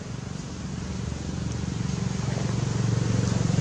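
A motor vehicle engine running with a low rumble, growing steadily louder as it approaches.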